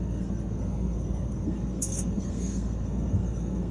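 Steady low road and engine rumble inside a moving car's cabin. There is a short sharp click about two seconds in and a faint knock a little after three seconds.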